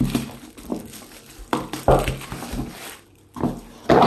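Clear plastic shrink wrap crinkling and crackling in irregular bursts as it is peeled off a boxed game set and crumpled by hand. The bursts are loudest about halfway through and near the end.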